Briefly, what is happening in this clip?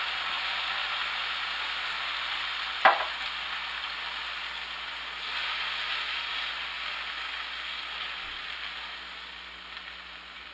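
Canned northern beans and their juice sizzling in a hot skillet of fried cabbage, stirred with a plastic spatula; the sizzle slowly dies down as the liquid cools the pan.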